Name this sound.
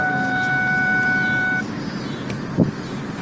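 tone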